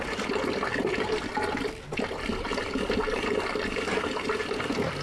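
Water running steadily, as from an outdoor tap, with a few light knocks of utensils.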